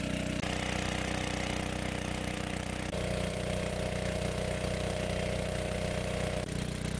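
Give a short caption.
Small engine-driven portable water pump running steadily at a constant speed while it pumps water. Its note shifts abruptly a few times.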